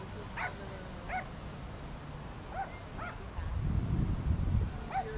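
Corgi giving short, high whining yips, one about every half second, pausing briefly in the middle and starting again near the end. A low rumble comes in about three and a half seconds in.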